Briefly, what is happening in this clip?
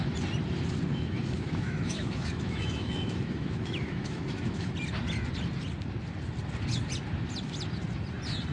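Birds chirping, with short high calls scattered all through, over a steady low background rumble.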